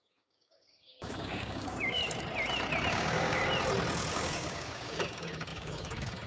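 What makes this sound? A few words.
cow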